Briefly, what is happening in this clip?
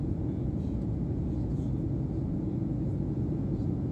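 Airliner cabin noise: the steady low rumble of jet engines and airflow heard from inside the passenger cabin during the descent, holding an even level throughout.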